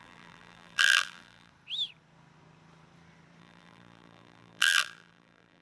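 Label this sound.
crane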